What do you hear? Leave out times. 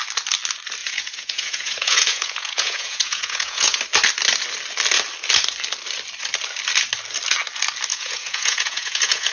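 Dried slime skins crinkling and crackling like thin plastic film as they are cut, crumpled and peeled apart by hand. It starts as scattered separate crackles and snips.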